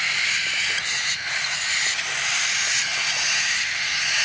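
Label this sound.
parrot chicks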